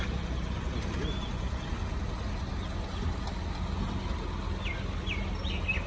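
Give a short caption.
Datsun hatchback's small petrol engine running at low speed as the car creeps through a tight course.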